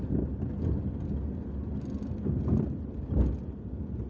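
A car driving slowly, heard from inside the cabin: a steady low engine and road rumble, with two short louder bumps about three seconds in.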